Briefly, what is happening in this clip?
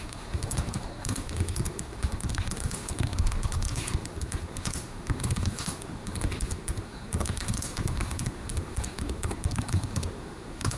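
Typing on a computer keyboard: quick runs of key clicks broken by a few short pauses.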